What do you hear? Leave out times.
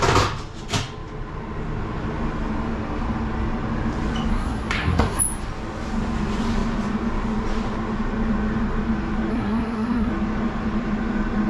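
Steady low hum with a faint tone inside an enclosed Ferris wheel gondola as it rides up from the boarding platform.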